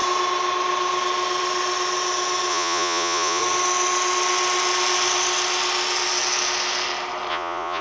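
A small machine running with a steady whine over a hiss. The hiss drops away about seven seconds in, and two sharp clicks follow near the end.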